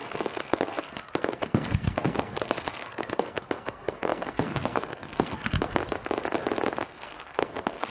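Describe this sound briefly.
Fireworks display: a dense, unbroken run of bangs and crackling from bursting aerial shells, with louder clusters of booms scattered through it.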